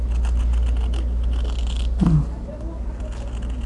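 Scissors cutting through cotton fabric backed with fusible web and paper, a run of faint snips, mostly in the first two seconds. A brief vocal sound about two seconds in.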